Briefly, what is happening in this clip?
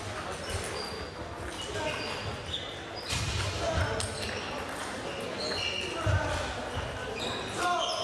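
Table tennis hall ambience: indistinct voices echoing in a large hall, with celluloid-type table tennis balls clicking and bouncing at nearby tables and many short high squeaks scattered throughout.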